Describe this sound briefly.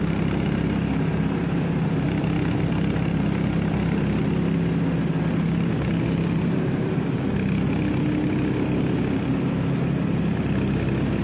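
Small petrol engine running steadily, driving the beater drum of a multi-crop legume thresher as dry stalks are fed into it.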